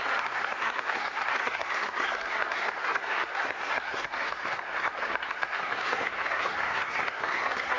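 Wedding guests applauding the newly presented couple: many hands clapping, dense and steady.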